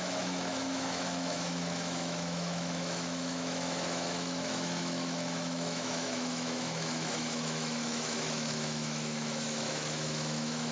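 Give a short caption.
Antique tractor engine running steadily at a near-constant speed, shifting slightly in pitch a few times.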